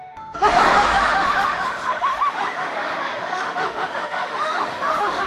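Several people laughing together, like a laugh track, for about five seconds. Near the end a rock tune with electric guitar and drums starts.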